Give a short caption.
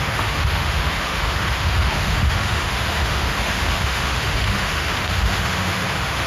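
Pond spray fountain: water jetting up and falling back onto the pond surface in a steady splashing hiss, like rain, with a low rumble underneath.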